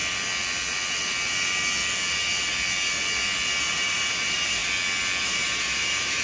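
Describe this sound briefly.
Corded electric hair clippers buzzing steadily as they cut short hair.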